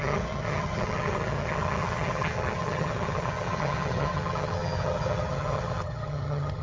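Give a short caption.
JCB 3DX backhoe loader's diesel engine working under load while levelling soil with the front bucket.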